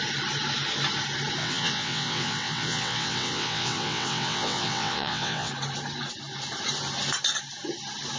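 Metal spatula stirring and scraping spice paste in a steel wok, over a steady hiss, with small knocks and one sharp clack against the pan near the end.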